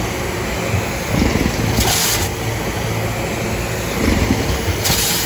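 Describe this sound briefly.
Carpet extraction wand working across commercial carpet: a steady suction hiss.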